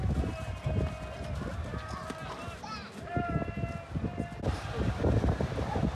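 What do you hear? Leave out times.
Voices of people nearby talking and calling out, with wind rumbling on the microphone.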